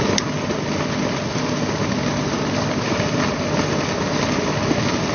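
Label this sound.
engine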